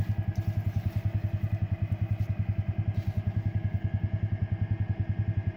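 The Ranger's engine idling steadily, an even throb of about a dozen pulses a second.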